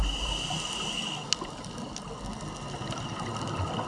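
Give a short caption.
Scuba diver breathing through a regulator underwater.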